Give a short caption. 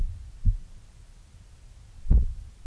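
Slow, relaxed resting heartbeat heard through a stethoscope on the chest.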